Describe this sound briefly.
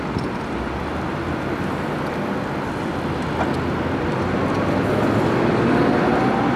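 City road traffic.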